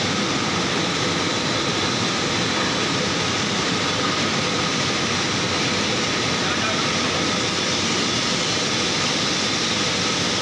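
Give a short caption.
Paper machine running in a mill: a steady, dense mechanical drone from the dryer section and drives, with a few faint steady whining tones on top.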